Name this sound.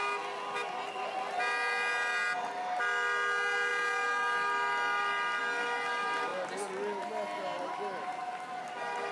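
vehicle horn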